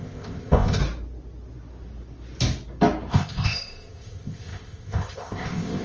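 Several sharp knocks and clatters, the last with a brief ring, then the low rumble of an office chair's casters rolling on a wooden floor.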